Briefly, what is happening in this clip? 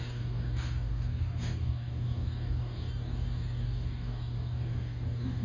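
Reef aquarium circulation pump (wave maker) running with a steady low hum and moving water.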